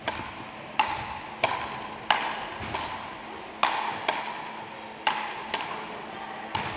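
Wooden frescobol paddles hitting a rubber ball back and forth in a rally: sharp knocks roughly every half second to a second, echoing in a large sports hall.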